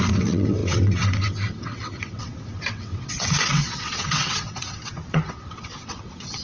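Printed cardstock model pieces rustling and crinkling as fingers fold and press them together, with a few sharp paper clicks, the loudest a little over halfway through. A low background drone fades out over the first two seconds.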